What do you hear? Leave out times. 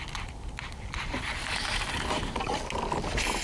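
Handling noise on a fishing kayak.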